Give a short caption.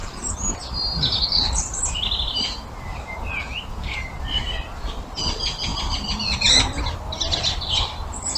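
Songbirds singing and chirping, many short high calls overlapping.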